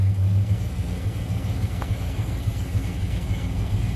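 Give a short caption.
1966 Dodge Dart station wagon's 273 V8 running with a steady low hum.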